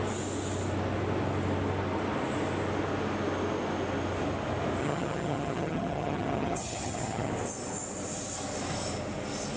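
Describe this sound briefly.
Diesel engine of a GWR Class 43 HST (InterCity 125) power car, an MTU V16, running steadily as the train moves past along the platform, with the wheels rumbling on the track and brief high wheel squeals.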